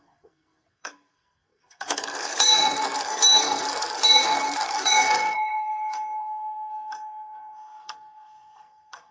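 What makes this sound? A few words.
grandfather clock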